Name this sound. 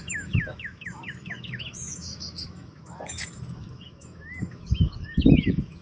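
birds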